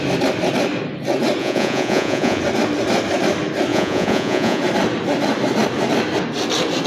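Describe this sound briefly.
Narrow-bladed hand saw cutting a curve through a wooden board by hand, in quick continuous strokes, with a few brief pauses.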